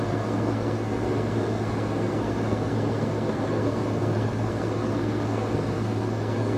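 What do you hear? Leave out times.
A fan motor running steadily: an even whir with a low, constant hum.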